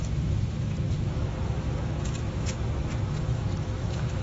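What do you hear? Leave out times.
Hand-carving knife cutting into a small piece of wood: scattered faint clicks and snicks at irregular moments as the blade slices out small chips, over a steady low hum.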